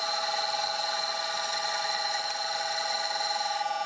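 Old metal lathe running with a tool bit cutting a hole in the centre of a spinning thin metal jar lid, giving a steady high-pitched squeal. Near the end the squeal changes pitch as the tool breaks through the lid.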